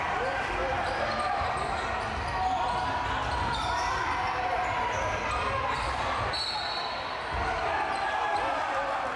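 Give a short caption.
Live game sound of a basketball being dribbled on a hardwood gym floor, with indistinct voices from players and spectators echoing in the large gym.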